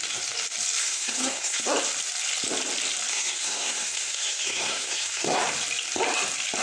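Chopped onion and seasonings sizzling as they hit hot oil in a pot, the seasoning scalding in the oil at the start of a stir-fry. A fork scrapes and taps against the cutting board in a series of short strokes as it pushes the pieces in.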